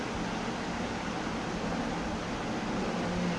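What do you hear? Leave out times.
Steady, even background noise with a faint low hum underneath, and no distinct events.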